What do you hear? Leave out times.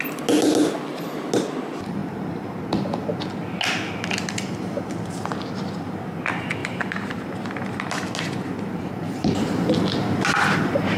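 Small plastic bottles and caps being handled on a counter while a thick cleanser is squeezed from a plastic bottle into them.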